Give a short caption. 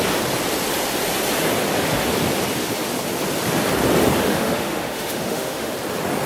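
Waves washing onto a shore.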